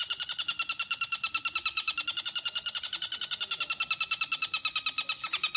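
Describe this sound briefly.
Oriental dollarbird (tengkek buto) giving its long, rapid chattering call (ngekek panjang), kept up almost without a break.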